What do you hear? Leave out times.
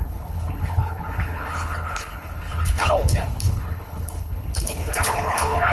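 A spinning-reel fishing rod being cast and worked.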